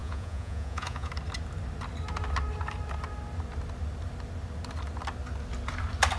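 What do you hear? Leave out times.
Plastic toy garbage truck being handled: scattered sharp clicks and knocks of its plastic parts.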